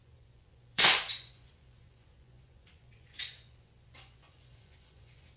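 A shot from a Mondial Oklahoma .177 smoothbore spring-piston pellet pistol: one sharp crack about a second in with a quieter knock just after it, then a smaller snap and a few faint ticks.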